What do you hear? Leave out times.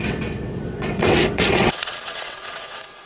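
Stick (arc) welding on thin galvanised sheet steel.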